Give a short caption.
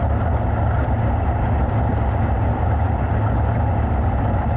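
410 sprint car's methanol-burning V8 running steadily at a low pace, heard from the cockpit, with the engines of the other sprint cars around it rolling along in formation on the pace laps.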